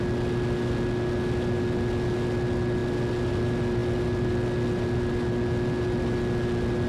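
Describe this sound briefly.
Skywalker X-8 flying wing's motor and propeller running at one steady pitch under wind rush, heard through the onboard Mobius camera.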